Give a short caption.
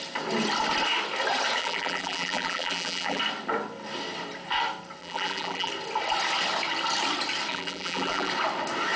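Water splashing and sloshing irregularly in a metal drum as a person moves in it and reaches into the water, loud throughout. It is heard from a film soundtrack playing over a screening room's speakers.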